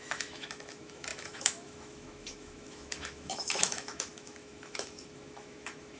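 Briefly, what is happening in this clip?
A plastic ball-track cat toy being batted by cats: irregular small clicks, taps and short rattles of the ball and plastic.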